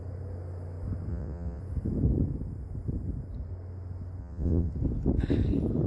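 Wind buffeting a phone's microphone in irregular low gusts, with rustling as the phone is moved, over a steady low hum.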